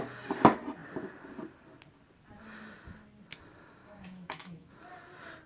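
Wire being cut with the SOG PowerPlay multi-tool's plier-head wire cutters: two sharp snaps about half a second apart, followed by a few fainter clicks of the tool being handled.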